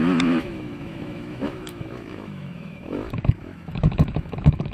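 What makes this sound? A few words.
dirt bike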